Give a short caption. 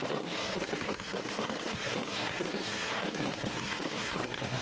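Professional aerial fireworks display.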